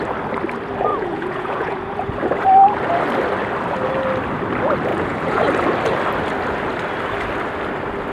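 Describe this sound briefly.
Shallow ocean surf washing in over sand, a steady rushing wash with a faint steady hum underneath.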